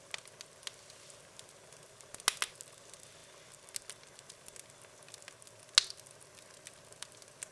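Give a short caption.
Wood logs burning in a fireplace, crackling with irregular sharp pops, a handful of them much louder than the rest, over a faint steady hum.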